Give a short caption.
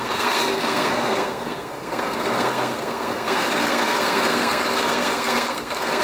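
Heavy rain and gusting wind of a severe thunderstorm, heard as a loud, rushing noise.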